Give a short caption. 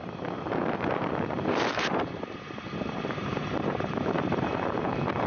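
Rushing wind buffeting the microphone on a fast zip-line ride.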